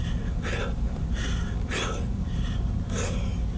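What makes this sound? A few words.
breathing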